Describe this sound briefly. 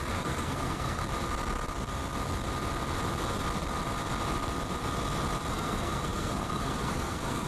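Suzuki GS 150 motorcycle cruising at a steady speed, its single-cylinder four-stroke engine running under a heavy rush of wind over the camera microphone.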